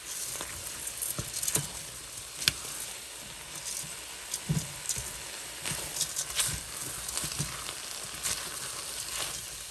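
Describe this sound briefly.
Raw rice with sliced sausage and chopped bell peppers, onion and celery sizzling in a stainless steel pot, stirred constantly with a wooden spoon that scrapes and clicks against the pot. The rice is being cooked dry before broth goes in and is kept moving so it does not burn.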